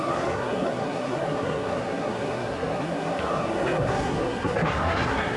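Tobu 20050 series commuter train heard from inside the passenger car, its running gear rumbling steadily. A faint steady whine from the GTO-inverter traction drive fades out by about three and a half seconds in. From about four seconds in there is a burst of clattering knocks as the wheels pass over track joints.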